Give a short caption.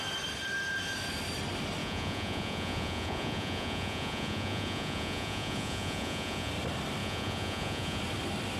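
Gypsum board PVC laminating line running.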